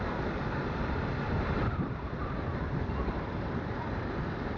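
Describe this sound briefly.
Steady rumbling road noise of a motorcycle riding through city traffic, picked up by the rider's camera.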